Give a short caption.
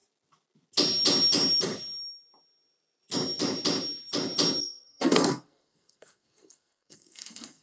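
Claw hammer striking a steel nail set held on a finish nail in baseboard trim, setting the nail head below the surface. There are two runs of quick taps, four or five in each.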